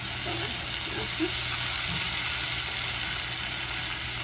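Sliced turkey sausage and onions sizzling steadily in a hot skillet as handfuls of sliced raw cabbage are tipped in on top from a cutting board.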